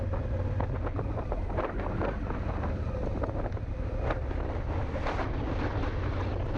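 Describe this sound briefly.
Honda Africa Twin parallel-twin engine running steadily at low speed as the motorcycle rides a dirt double track, with wind noise on the microphone.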